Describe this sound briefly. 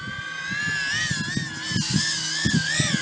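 GEPRC HX2 110 mm brushless micro quadcopter's motors and props whining in flight.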